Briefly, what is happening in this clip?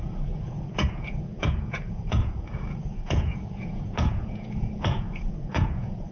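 Axe chopping into a hardwood spoon blank.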